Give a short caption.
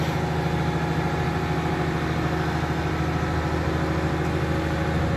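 Diesel engine of a Goldhofer heavy-haul transporter running steadily as it moves a steam locomotive.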